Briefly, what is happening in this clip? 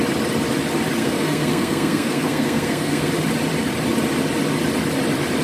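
Steady whirring drone of a kitchen fan running while a lidded pan cooks on the stove.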